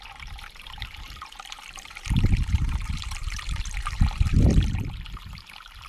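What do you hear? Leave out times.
Canyon stream running with a steady rushing, trickling hiss.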